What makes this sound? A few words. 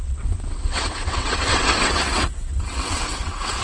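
skis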